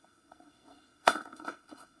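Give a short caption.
Small clicks, snips and rustles of plastic packaging ties being cut off a cardboard box insert.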